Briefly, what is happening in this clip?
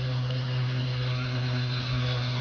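A John Deere 6030's turbocharged six-cylinder diesel works hard pulling a weight-transfer sled, its pitch sagging slowly as the sled's load builds while the sound grows louder.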